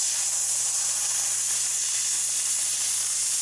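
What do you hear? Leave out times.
Handheld sandblaster blasting rust off a steel car door panel: a loud, steady hiss of compressed air and abrasive grit, with a faint steady low hum underneath.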